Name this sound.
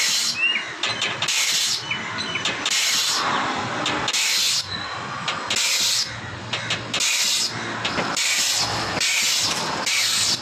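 pneumatic jack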